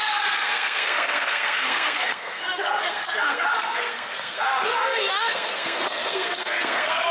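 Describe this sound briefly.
Basketball being dribbled on a hardwood gym floor amid the voices of players and spectators in a large hall. The sound changes suddenly a few times where the footage jumps between plays.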